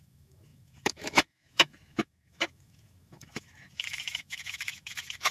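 Clicks and knocks of cosmetic containers being handled, then about four seconds in a hand-held spray bottle hisses in three quick pumps.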